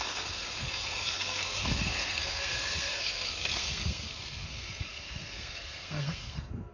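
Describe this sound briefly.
Small electric motor and gear drive of a scale-model super seeder running its tiller blades through sand: a steady whir with scraping grit and a few knocks.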